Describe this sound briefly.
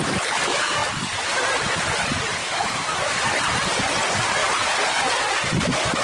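Small lake waves lapping and washing onto a sandy shore, a steady wash of water.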